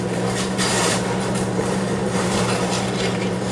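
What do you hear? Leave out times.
Handling noise as a replica championship belt is pulled out of its cloth carrying bag: rustling with scattered metallic clinks and knocks from the belt's plates.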